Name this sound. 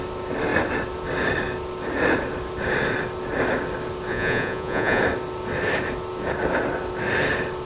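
breathing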